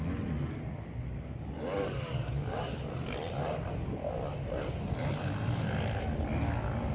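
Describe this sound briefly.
Racing quad engines on a motocross track, revving with the pitch rising and falling as they work around the course.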